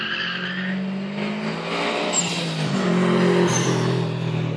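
A car driven hard on a tarmac course: the engine revs up and down, loudest about three and a half seconds in, with a few short tyre squeals.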